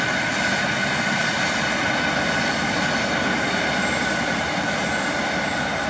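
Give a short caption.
Freight train wagons, mostly empty timber-stake flat wagons, rolling past on the rails.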